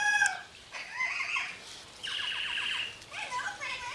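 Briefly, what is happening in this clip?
Dog whining in a series of high, pitched cries that rise and fall.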